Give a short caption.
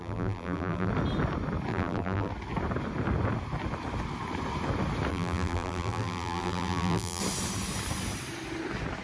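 Heavy truck on the road, engine and road noise running loud.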